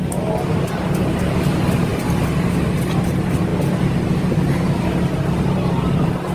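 Fishing boat engine idling with a steady low hum.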